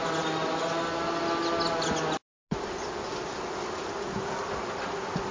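A steady mechanical drone with an even stack of pitches, like a distant motor. It cuts out abruptly about two seconds in, then comes back rougher and fainter.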